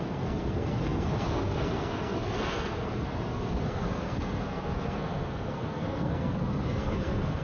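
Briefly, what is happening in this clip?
Sea surf washing and breaking against a rocky shore, with wind noise on the microphone.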